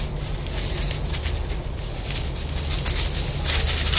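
Footsteps crunching and rustling through dry leaves and pine straw, faint at first and a little louder near the end, over a steady low rumble.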